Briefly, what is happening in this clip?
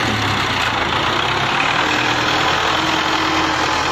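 Belarus 510 tractor's diesel engine running while its front loader lifts and dumps loads of manure, the engine note rising and falling as the loader works.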